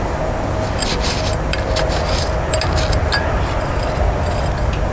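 Scattered light clicks and rubbing of small metal engine parts being handled and wiped during clutch cleaning.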